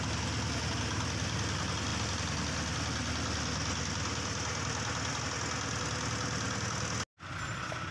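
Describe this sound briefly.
Small walk-behind road roller's engine running steadily.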